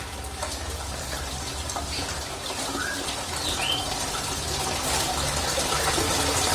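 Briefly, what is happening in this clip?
Water pouring and splashing steadily, getting gradually louder, over a low steady hum.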